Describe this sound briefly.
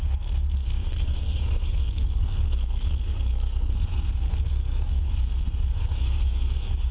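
Motorcycle cruising at a steady road speed: a loud, steady low wind rush on the handlebar-mounted microphone with the engine's drone underneath.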